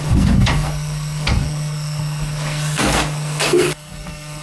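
Wooden door being handled as someone goes out: a few short knocks and thuds, with the loudest clatter about three seconds in, over a steady low hum that cuts off near the end.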